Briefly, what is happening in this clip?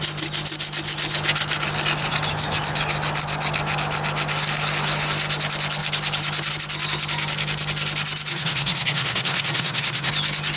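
Hand sanding paint off the steel head of a Cold Steel Trail Hawk tomahawk with folded P120 sandpaper. Scattered clicks and rustles come first.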